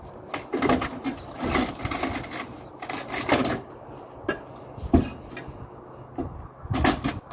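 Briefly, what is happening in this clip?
Roof tiles being lifted off and handled on a roof: an irregular series of clinks, knocks and short scrapes.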